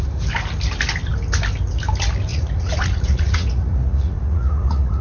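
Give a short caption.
Water splashing and dripping in a steel basin as a baby monkey is bathed by hand.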